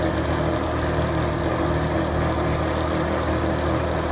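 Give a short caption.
Ferrari Enzo's V12 with a Tubi exhaust starting up.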